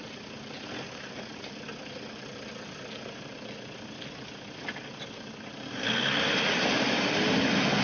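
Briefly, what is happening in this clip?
Toyota Land Cruiser 100 stuck on a muddy creek bank, engine running quietly.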